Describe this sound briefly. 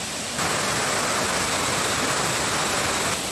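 Outdoor ambience.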